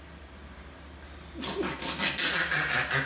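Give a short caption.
A woman and a boy laughing hard together.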